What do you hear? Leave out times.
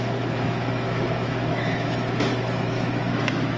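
Steady mechanical hum and rush of commercial kitchen equipment such as ventilation or refrigeration. A few faint knocks of a plastic blender jar being handled.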